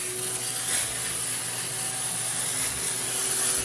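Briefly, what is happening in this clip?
Shop vac running steadily, sucking water up through a small hole in a bathtub liner from the gap trapped beneath it.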